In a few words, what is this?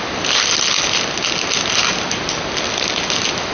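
cloth book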